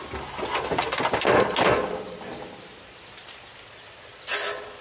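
Nylon cable ties being pulled tight around the condenser fan motor's wires: short ratcheting zips, a quick cluster about one and a half seconds in and two more near the end.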